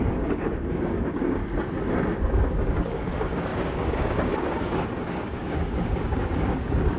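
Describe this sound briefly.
Ford F-250 pickup pushing heavy wet snow with a Boss DXT plow.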